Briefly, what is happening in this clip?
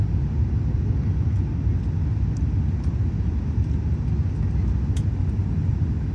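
Steady low rumble of a Boeing 787-9 airliner's cabin on approach, the engine and airflow noise as heard from a window seat.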